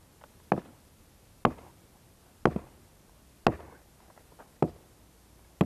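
Sledgehammer striking stone: sharp, ringing blows at about one a second, with two quick blows near the end.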